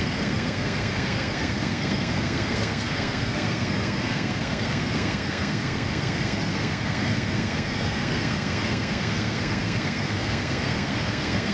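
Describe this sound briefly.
Steady in-flight cabin noise inside a Boeing 787-8, the rush of airflow over the fuselage together with the drone of its Rolls-Royce Trent 1000 engines, unbroken throughout.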